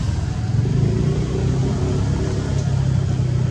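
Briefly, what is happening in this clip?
A steady low drone with a light noise haze.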